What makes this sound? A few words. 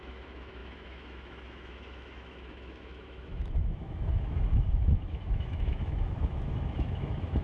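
diesel locomotive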